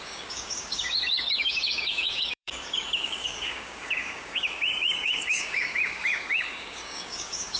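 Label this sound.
songbird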